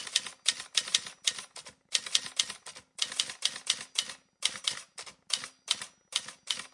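Typewriter keys clacking in quick, uneven runs of sharp strikes, several a second, with short pauses between the runs.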